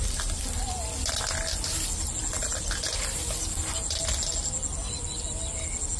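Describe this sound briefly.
Outdoor ambience: a low wind rumble on the microphone and a steady high-pitched drone, with a handful of scattered short clicks and knocks.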